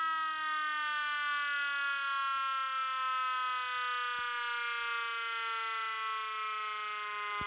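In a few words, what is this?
siren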